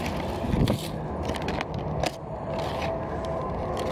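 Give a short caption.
Plastic blister-packed action figures being handled and set down on a car roof: scattered sharp clicks, taps and scrapes of plastic on painted metal, over a steady low hum.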